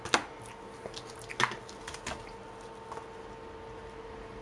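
Coins in cardboard holders and plastic album pages being handled on a table: a few light taps and clicks, the sharpest about a third of a second in and others around one and a half and two and a quarter seconds in, over a faint steady hum.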